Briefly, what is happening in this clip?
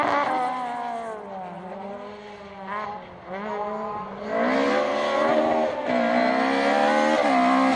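Four-cylinder engine of a small Toyota hatchback rally car revving hard. Its pitch climbs and drops again and again as it changes gear and brakes for corners, fading somewhat as the car pulls away and coming back loud as it nears.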